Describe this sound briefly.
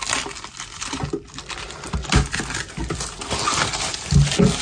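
Plastic shrink wrap crinkling and tearing as it is pulled off a metal collector's tin, with a few light knocks.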